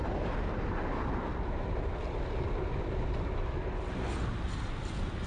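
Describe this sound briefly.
Steady wind rush buffeting an action camera's microphone as a gravel bike speeds downhill.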